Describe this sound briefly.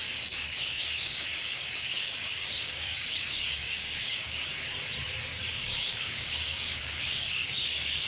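Continuous chatter of a flock of budgerigars, a dense, even twittering without pause.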